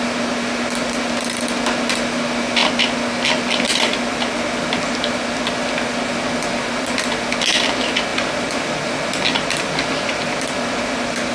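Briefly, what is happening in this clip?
Scattered clicks of a computer mouse and keyboard, irregular single clicks and short runs, over a faint steady hum.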